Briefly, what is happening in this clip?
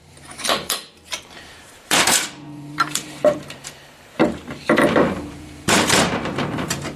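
Irregular metal knocks and clinks, some ringing briefly, as the rear cap plate of a GM SM465 transmission is worked loose and pulled off the case.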